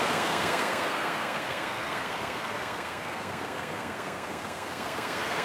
Pass. du Tertre Mignon, Dinard, France - vagues proches et mer calme
ambiance de mer avec les vagues légères prises très proches sur la plage calme.